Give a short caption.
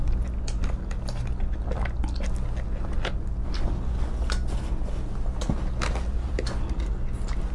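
Close crisp crunching and small clicks of broiler-toasted hard taco shells being handled and filled with toppings.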